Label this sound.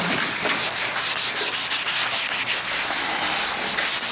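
whiteboard eraser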